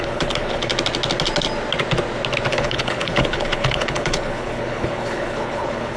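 Computer keyboard being typed on: a quick run of keystrokes for about a second and a half, then slower scattered key presses that stop a little over four seconds in, leaving a faint steady hum.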